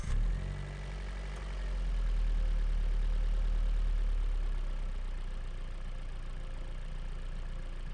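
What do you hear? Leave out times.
Toyota Corolla Verso's 1.6-litre petrol four-cylinder engine: a few clicks.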